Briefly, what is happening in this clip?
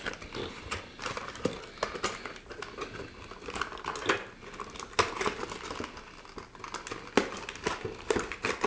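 Clear plastic bag crinkling and rustling in a string of irregular crackles as it is handled around a vinyl figure and slid into a cardboard window box.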